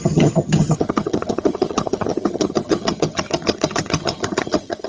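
Adjusting screw of an antique Fenton and Marsden monkey wrench being turned by its handle, the jaw sliding along: faint rapid clicking at about nine clicks a second, after a few soft handling knocks in the first second.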